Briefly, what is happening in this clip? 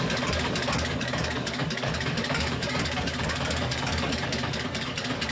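Boat engine idling steadily, with a few scattered knocks.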